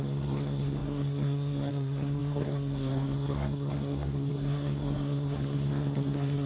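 Parrot AR.Drone 2.0 quadcopter in flight, its four rotors giving a steady, unwavering buzzing hum, heard close-up through a GoPro mounted on the drone itself.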